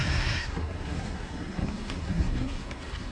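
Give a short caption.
Mountain bike ridden over a dirt trail strewn with dry leaves: tyres rolling and crunching, with many small knocks and rattles from the bike over bumps and wind rumbling on the microphone.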